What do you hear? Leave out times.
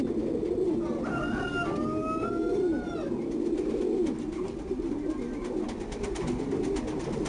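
Several caged domestic pigeons cooing continuously in low, overlapping coos.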